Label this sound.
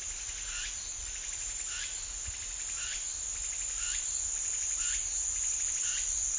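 cicada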